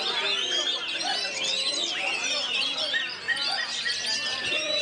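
Several caged oriental magpie-robins singing at once, a dense, unbroken tangle of overlapping whistles, trills and sweeping notes.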